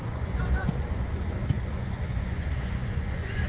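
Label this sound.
shouting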